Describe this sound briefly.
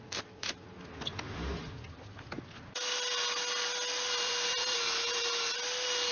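Scattered light clicks and knocks.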